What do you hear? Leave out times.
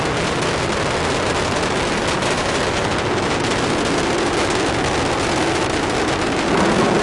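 Space Shuttle Discovery's solid rocket boosters and main engines during ascent.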